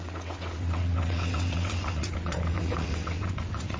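A hand swishing in the water of a toilet bowl: faint, scattered small splashes and drips over a steady low hum.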